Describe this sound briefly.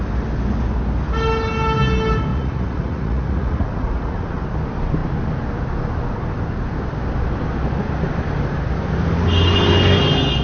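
Street traffic with cars driving past close by, their engines rising and falling.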